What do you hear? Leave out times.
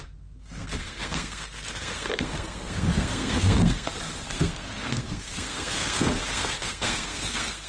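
Bubble wrap and plastic packaging crackling and rustling as a bubble-wrapped vacuum cleaner body is lifted out of a cardboard box and unwrapped.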